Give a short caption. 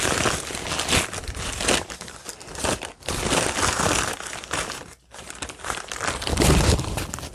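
Crumpled newspaper packing rustling and crinkling as hands rummage through it in a cardboard box and pull out and unfold a sheet.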